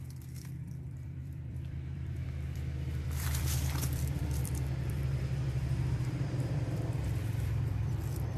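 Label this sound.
branches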